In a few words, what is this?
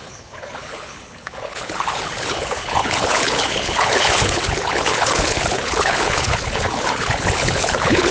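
water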